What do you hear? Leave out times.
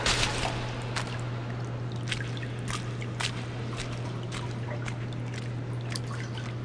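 Public-bath ambience: water dripping and trickling over a steady low hum.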